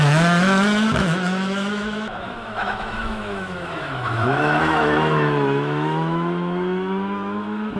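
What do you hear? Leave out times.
Rally cars, among them a Škoda Fabia and a Ford Fiesta, driven flat out through a stage one after another. Their engines rev hard, the pitch climbing and dropping sharply again and again with gearshifts and braking.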